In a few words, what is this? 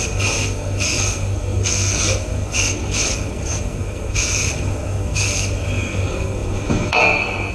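spray paint can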